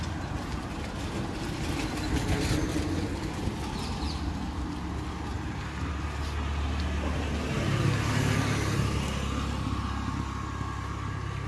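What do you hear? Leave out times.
Road traffic: motor vehicles passing one after another, with engine rumble and tyre noise swelling and fading.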